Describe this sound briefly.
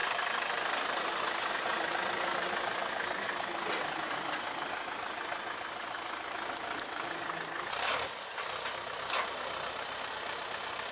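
Ursus C-360 tractor's four-cylinder diesel engine running steadily, with the clatter of an old diesel.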